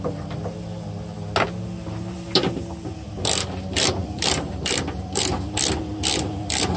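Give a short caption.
Hand ratchet with a 10 mm socket clicking as it backs out headlight mounting bolts, first in scattered clicks.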